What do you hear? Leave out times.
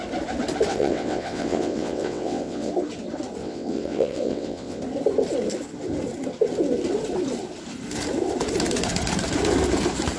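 Several Pakistani high flyer pigeons cooing, their low, warbling coos overlapping without a break.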